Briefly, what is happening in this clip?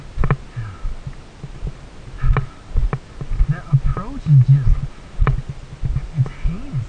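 Footsteps on granite talus.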